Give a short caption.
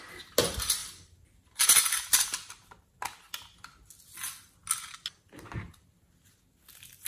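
Slime loaded with glitter, sequins and small beads being pressed, folded and stretched by hand in a glass dish.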